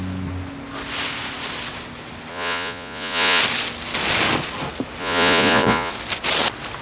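Clear plastic packaging bag rustling and crinkling in irregular bursts as it is pulled open around an upholstered recliner section, with one sharp snap about five and a half seconds in.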